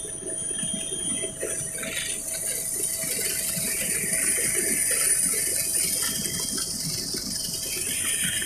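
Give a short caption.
Helicopter cabin noise in flight: a steady mechanical drone of rotor and gearbox with a constant high turbine whine.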